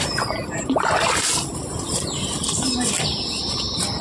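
Birds chirping faintly in an outdoor background, with a short louder burst of sound about a second in.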